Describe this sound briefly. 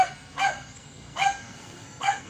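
A dog barking.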